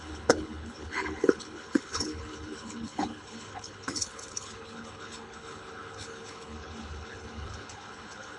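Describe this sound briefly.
Handling noise from a stainless steel watch bracelet and its box.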